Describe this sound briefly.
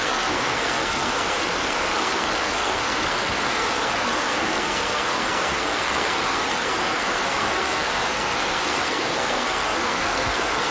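Steady, loud rushing water like a waterfall, continuous and unbroken, as of pool water features spilling into the water.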